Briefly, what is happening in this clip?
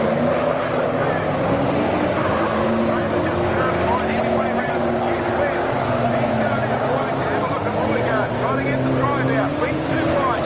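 Several V8 saloon race cars running hard around a dirt oval, their engine notes repeatedly rising and falling as the cars go through the corners and down the straights.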